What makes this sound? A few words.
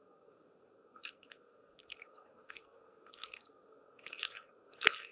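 lake waves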